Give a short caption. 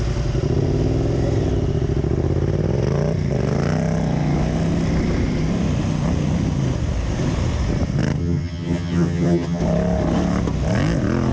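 Adventure motorcycle's parallel-twin engine running under load off-road, its revs rising and falling several times.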